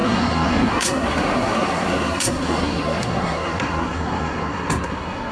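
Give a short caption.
Loud truck engine running steadily and slowly fading away.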